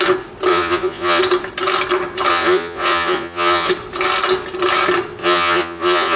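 Socket ratchet clicking in quick back-and-forth strokes, a burst of pawl clicks about every half second, as a 3/4-inch nut is run tight against an open-end wrench holding the bolt.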